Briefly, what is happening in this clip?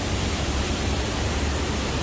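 Staged flood effect: a loud, steady rush of water surging through a subway set, over a deep rumble.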